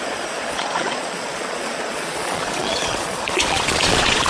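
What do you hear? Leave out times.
Creek water running steadily.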